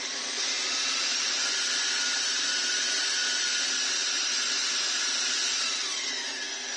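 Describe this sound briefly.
Maktek KF 25L Vario bench milling machine's spindle motor running.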